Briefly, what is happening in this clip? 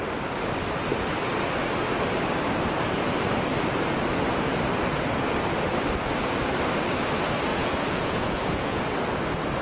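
Small ocean waves breaking and washing onto a beach: a steady surf hiss with only slight swells.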